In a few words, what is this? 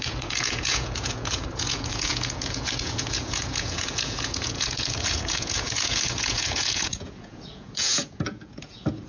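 sizzling pan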